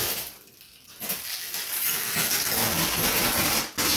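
Clear protective plastic film being peeled off the transparent lid of a Bambu AMS filament unit, crackling and rustling. There is a short tear at the start, a long pull of nearly three seconds, then another short tear near the end.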